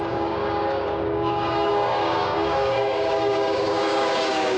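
CN diesel freight locomotive's air horn blowing one long, loud multi-note chord, with the locomotive's engine humming low beneath it. Near the end the chord begins to drop in pitch as the locomotive reaches the listener.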